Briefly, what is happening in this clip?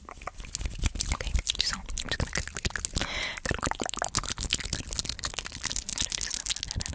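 Fast ASMR mouth sounds and hand sounds right on a condenser microphone. Rapid wet clicks and pops mix with low thumps and rubbing from hands brushing and tapping over the microphone grille.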